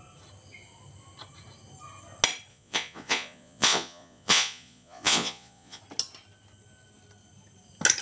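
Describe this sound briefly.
Metal knocks as a shaft is tapped out of a Yamaha Vega ZR crankcase half.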